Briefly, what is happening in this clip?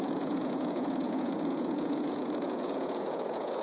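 Space Shuttle's rocket engines firing during ascent.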